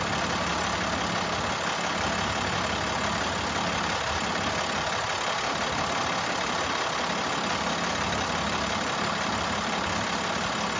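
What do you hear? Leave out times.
International DT466E inline six-cylinder turbodiesel running in the truck's engine bay.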